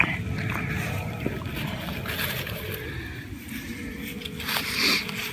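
Rustling and scraping of a hand working through wet mud and dead grass while digging a wapato tuber out by hand. Over it runs a low rumble of handling noise on the phone.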